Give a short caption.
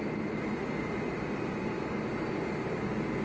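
Steady drone of an R188 subway train standing at the platform with its doors open, its onboard equipment running, with a thin steady tone above it.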